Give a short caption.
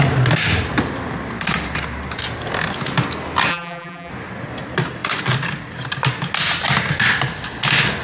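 Plastic palm-rest top case of an Acer Aspire One netbook being lined up and pressed onto the chassis: many irregular plastic clicks, taps and small snaps as it is handled and pushed into place.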